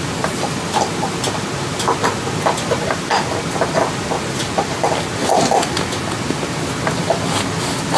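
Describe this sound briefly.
Cat chewing and gnawing on a shoe: faint, scattered soft clicks and rustles.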